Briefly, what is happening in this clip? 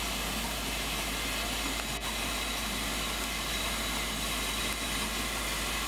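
LMS Black 5 steam locomotive giving off a steady hiss of steam while it is turned on a turntable.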